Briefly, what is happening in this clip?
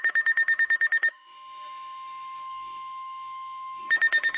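Eton American Red Cross weather radio's alert alarm beeping rapidly and loudly in a high pitch for a tornado warning.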